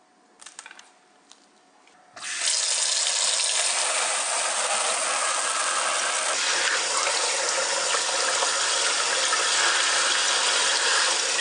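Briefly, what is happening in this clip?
Scissors snipping perilla leaf stems a few times, faint.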